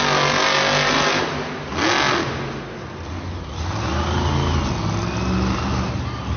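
Monster Mutt Dalmatian monster truck's supercharged V8 revving hard as the truck rears up on its back wheels, surging at the start and again about two seconds in, easing briefly and then climbing again.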